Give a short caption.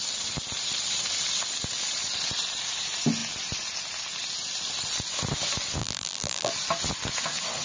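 Chunks of food sizzling steadily as they fry in a non-stick pan, with frequent short knocks and scrapes of a spatula stirring them.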